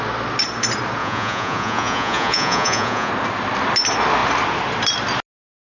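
Steady background hiss with about six short, sharp clinks scattered through it, each with a brief high ring. It cuts off suddenly near the end.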